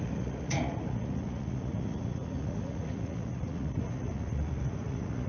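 Metal tongs clack once, sharply, against the steel grate of a charcoal grill about a second in while turning chicken wings. A steady low street rumble runs underneath.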